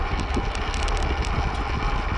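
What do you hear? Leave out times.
Wind rushing over the microphone of a camera mounted on a fixed-gear race bike at racing speed: a steady, loud low rumble with a constant hiss over it.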